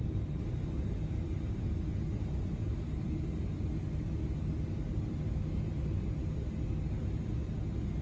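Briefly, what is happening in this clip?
Steady low rumble inside the cabin of a Boeing 777-300ER on final approach, heard from a window seat beside its GE90 engine: engine and airflow noise, with a faint steady whine above it.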